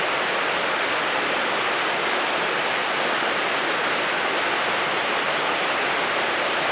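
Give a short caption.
River water rushing over rocks in shallow rapids, a steady, even rush.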